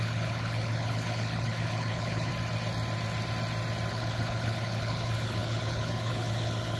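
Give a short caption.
International Harvester 656 Hydro tractor engine running steadily under load while driving a New Holland 38 flail chopper, which cuts sorghum-sudan grass and blows it through its spout into a wagon.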